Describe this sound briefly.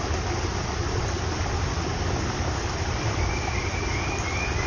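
Steady rush of running water from a small aviary stream.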